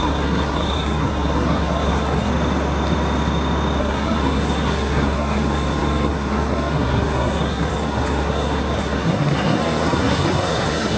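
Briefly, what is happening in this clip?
Diesel engines of airport crash fire trucks running with a steady low rumble.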